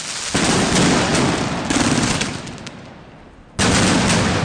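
Fireworks going off in rapid, dense volleys of bangs and crackles. The sound fades somewhat, then comes back suddenly loud about three and a half seconds in.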